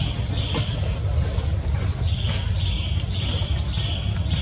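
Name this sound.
insects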